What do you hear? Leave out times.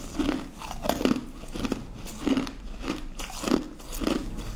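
Blue-coloured ice being bitten and chewed close to the microphone: continuous, irregular crunching and crackling as the pieces break between the teeth.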